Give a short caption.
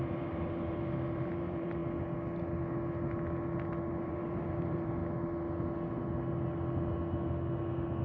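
A steady mechanical drone, like a motor running at constant speed, holding one unchanging pitch throughout.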